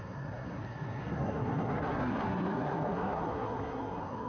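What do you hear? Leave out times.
A vehicle passing by.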